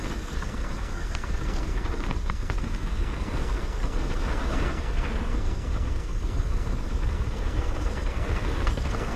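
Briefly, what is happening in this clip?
Downhill mountain bike descending a dirt trail at speed: wind buffeting the camera microphone in a constant low rumble, with tyre noise on the dirt and small knocks and rattles from the bike over bumps.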